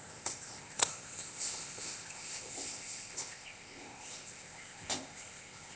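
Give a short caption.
Aquarium water running steadily, like a filter's outflow trickling into the tank, over a faint steady hum. Scattered sharp little ticks come through it.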